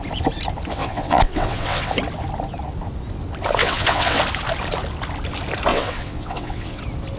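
A hooked bass thrashing and splashing at the surface beside a kayak as it is reeled in, one longer splash about four seconds in and a smaller one near six seconds. About one and a half seconds in, a single sharp knock is the loudest sound.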